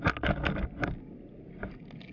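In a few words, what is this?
river water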